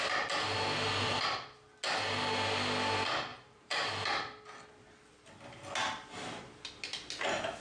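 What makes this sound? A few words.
electric hoist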